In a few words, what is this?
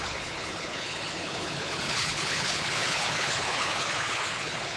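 freight train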